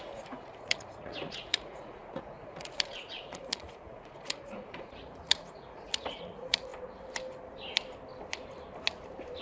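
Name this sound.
scissors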